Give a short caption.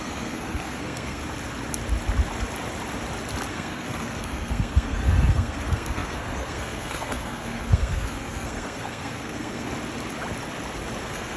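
Steady wash of shallow water running over a rocky shore. A few brief low rumbles come through.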